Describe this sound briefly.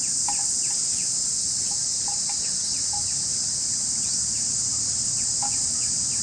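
Steady, high-pitched chorus of insects.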